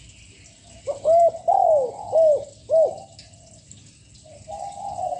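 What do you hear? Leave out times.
A young spotted dove calling loudly: about eight phrases of quick coos, each made of a few arcing notes, with short pauses between phrases. This is the loud cooing that bird keepers use to stir up other doves.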